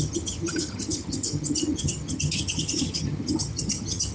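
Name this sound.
scissors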